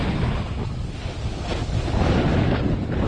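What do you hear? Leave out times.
Wind buffeting the microphone of a camera on a skier running downhill: a steady low rumble.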